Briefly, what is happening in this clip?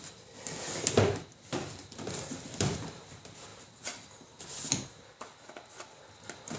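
A stiff clear plastic hose being worked by hand onto a plastic tee fitting: irregular rubbing and knocking noises.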